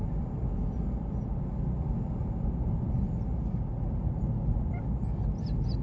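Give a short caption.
Steady road and engine noise inside a moving car's cabin.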